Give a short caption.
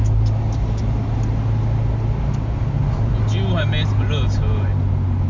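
Honda K20A four-cylinder engine of an Integra DC5 / RSX Type S with an aftermarket exhaust, heard from inside the cabin while driving: a steady, loud engine note whose pitch rises and falls in steps as the revs change.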